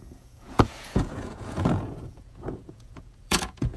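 Scissors cutting through the packing tape and cardboard of a shipping box, with scratchy scraping as the blade is drawn along the seam. There is a sharp snap about a second in, the loudest sound, and two knocks near the end as the box is handled.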